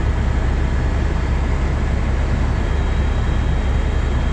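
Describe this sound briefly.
Helicopter cabin noise in flight: a loud, steady drone of rotor and engine with a deep low rumble and a few faint steady whining tones above it.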